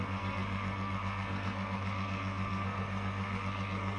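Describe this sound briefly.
Kawasaki 440A two-stroke twin engine of a Cumulus motorglider running steadily under power with its propeller, during takeoff and climb-out. The engine note is loud and holds one even pitch throughout.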